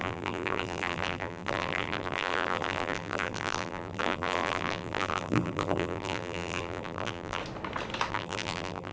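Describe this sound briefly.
Spatula scraping and knocking against a stainless steel mixing bowl as thick muffin batter is scooped out, in irregular strokes.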